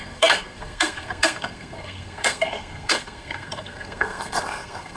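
Metal spoon clicking against a ceramic bowl while stirring a thick milk-powder paste: faint, irregular sharp clicks, with a louder knock near the end.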